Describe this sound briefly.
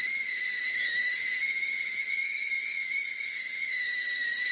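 Enamel stovetop whistling kettle at the boil, giving one continuous high whistle that wavers slightly in pitch, with a hiss of steam underneath.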